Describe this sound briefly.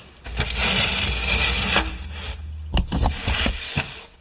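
Plastic elevator mechanism of a Fisher-Price toy garage running down.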